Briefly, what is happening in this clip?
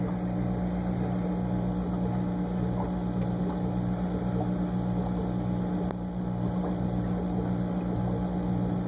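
Aquarium air pump humming steadily, with the bubbling of the air stream rising through the volcano ornament.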